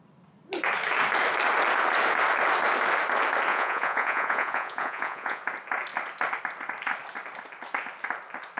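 A small congregation applauding: clapping starts suddenly about half a second in, dense at first, then thins to scattered claps.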